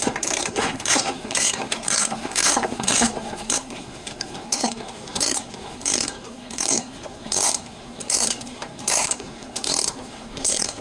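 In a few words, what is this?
ratchet wrench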